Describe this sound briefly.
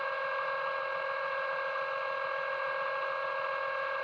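Underwater scooter (DPV) motor heard underwater, a steady high whine with an even pitch and no change in speed.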